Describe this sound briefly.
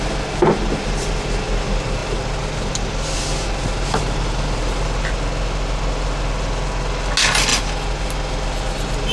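Small metal hand tools on a phone-repair workbench clicking and knocking now and then as they are handled and set down.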